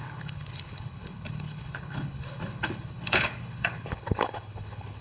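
A few sharp clicks and knocks from handling the fishing gear strapped on a motorbike, the loudest about a third of the way in and again just past the middle, over a faint steady low hum.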